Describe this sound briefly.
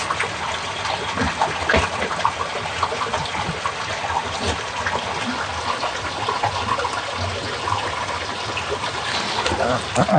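White domestic ducks quacking.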